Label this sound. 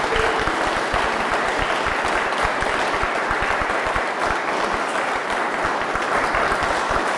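applause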